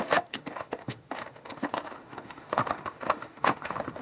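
Webcam retail box being opened by hand: a run of irregular light clicks, taps and scrapes of cardboard and packaging as the inner tray is pulled out.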